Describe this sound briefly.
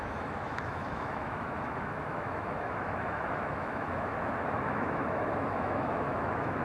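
Steady low rumble of a distant engine, growing slowly louder.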